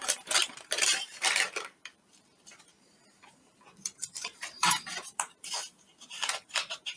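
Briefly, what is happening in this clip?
MRE plastic and foil pouches being handled and crinkled.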